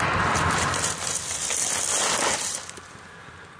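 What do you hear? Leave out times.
Dry palm fibres and fronds rustling and crackling as they are brushed and handled.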